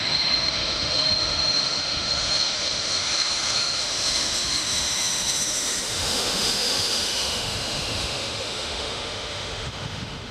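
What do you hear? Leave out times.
Air France Boeing 747's four jet engines on low final approach, flying close overhead: a steady high-pitched whine over a loud rush of jet noise.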